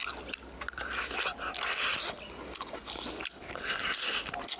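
A person biting and chewing crispy-skinned roast squab, with many sharp crunching clicks.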